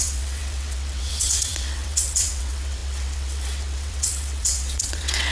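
Several faint, sharp computer mouse clicks scattered through near-silent room tone with a steady low hum.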